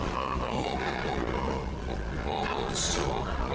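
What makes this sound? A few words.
laughter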